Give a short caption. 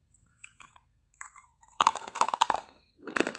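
Close-up crunching of hard, chalky white pieces being bitten and chewed.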